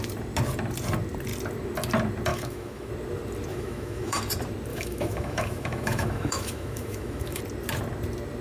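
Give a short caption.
A fork mashing boiled potato chunks in a metal pot, with irregular clinks and scrapes of the fork against the pot.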